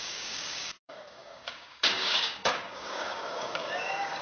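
Television static hiss that cuts off suddenly just under a second in. After a short silence, skateboard sounds follow: two sharp board clacks about two-thirds of a second apart, then the board's wheels rolling.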